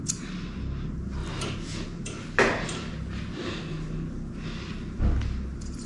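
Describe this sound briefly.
Grooming scissors snipping the hair around a dog's face in quick, irregular clips.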